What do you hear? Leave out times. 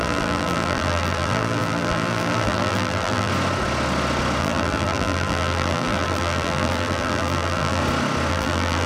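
Small Honda inverter generator's engine running steadily, its side cover removed so the engine is exposed.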